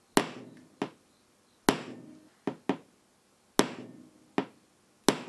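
Corner of a claw hammer striking a car windshield's glass: four sharp knocks about every one and a half seconds, each followed by a lighter tap, with a short ring after each. The glass is holding up, leaving only a couple of tiny chips.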